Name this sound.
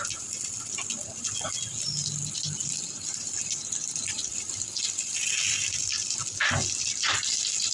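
frying egg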